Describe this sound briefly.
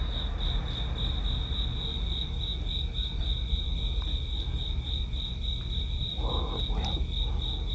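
Crickets chirping in a steady, unbroken high trill.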